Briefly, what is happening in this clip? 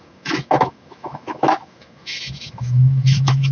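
A stack of trading cards being handled: scattered sharp taps, flicks and riffles of card stock against the table.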